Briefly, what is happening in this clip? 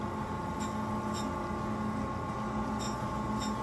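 Surface grinder running, its abrasive wheel grinding a steel differential shim on the magnetic chuck.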